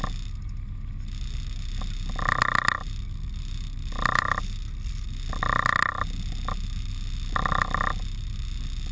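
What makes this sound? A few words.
fishing reel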